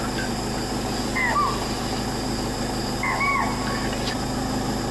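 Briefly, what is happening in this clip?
Spotted deer (chital) giving alarm calls.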